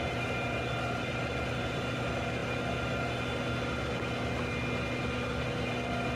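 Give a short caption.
Steady drone of an idling vehicle engine, holding one pitch throughout.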